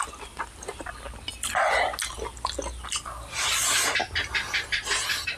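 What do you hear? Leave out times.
Close-miked chewing of a mouthful of pork biryani, with wet smacking and many sharp mouth clicks.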